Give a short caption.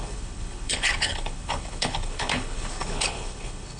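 Half-inch wrench clicking on the bowl nut of a Tecumseh lawn mower carburetor as the nut is worked loose to take off the float bowl. The clicks are light, metallic and irregular.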